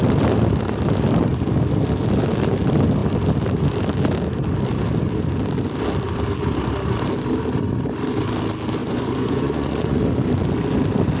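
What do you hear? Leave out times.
Steady rumble of a vehicle travelling over a dirt track, with wind buffeting the microphone.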